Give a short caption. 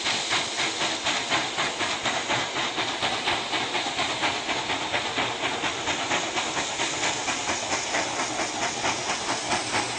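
Two steam locomotives double-heading a passenger train, working hard as they approach, with rapid, even exhaust beats and hissing steam.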